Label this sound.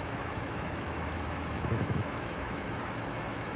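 cricket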